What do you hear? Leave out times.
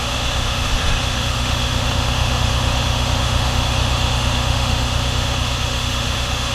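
Volvo D13 inline-six diesel truck engine idling steadily, running to show that it is a good runner. A few sharp knocks sound over it.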